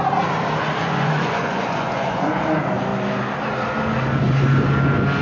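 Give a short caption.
Race car engines on a circuit.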